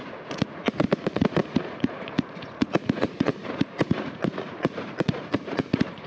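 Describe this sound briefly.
Consumer 1.4G firework cake firing a rapid volley of aerial shells.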